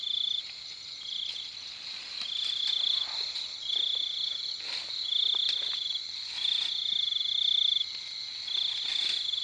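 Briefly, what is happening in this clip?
Night insects calling: a steady high-pitched drone.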